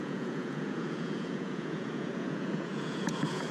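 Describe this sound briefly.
Steady rushing outdoor background noise.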